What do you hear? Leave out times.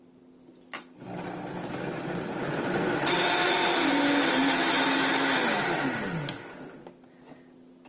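Countertop blender crushing frozen cherries with lime juice and honey. After a couple of clicks as the jar goes onto the base and the blender is switched on.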